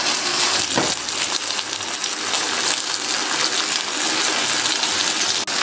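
Beef steaks frying in hot butter in a cast-iron grill pan, a steady sizzling hiss, with a light tick about a second in.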